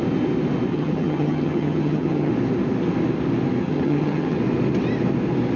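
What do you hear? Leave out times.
Airbus A321neo cabin noise in flight: a steady, deep rush of engines and airflow, with faint whining tones above it that drift slowly in pitch.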